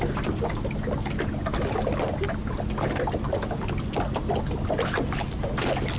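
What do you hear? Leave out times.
Water lapping and splashing irregularly against the hull of a small open wooden sailboat under sail.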